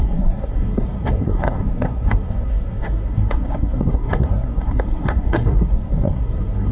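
Open-end wrench clicking against a nut and bolt while tightening them on a metal bracket through a windshield hole: about a dozen light, irregular metallic clicks and taps.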